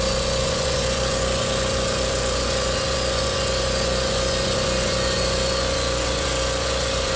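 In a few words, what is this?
sawmill engine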